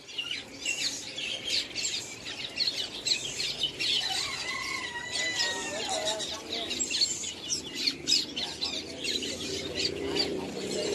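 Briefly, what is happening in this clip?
Many caged small songbirds chirping at once: a dense, continuous chatter of short, high chirps and calls overlapping from several birds.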